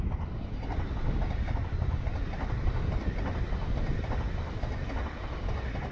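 Tobu 70000 series electric commuter train passing close by with a steady running noise and its wheels clattering over the rail joints. Wind rumbles on the microphone underneath.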